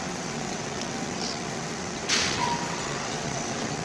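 A stopped subway train's steady ventilation hum. A little over two seconds in comes a short hiss of air as the car doors slide open, then a faint brief tone.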